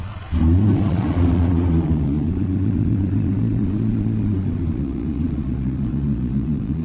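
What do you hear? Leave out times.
2020 Toyota Tundra's 5.7-litre V8 through a Fi valvetronic cat-back exhaust, heard from inside the cab under acceleration.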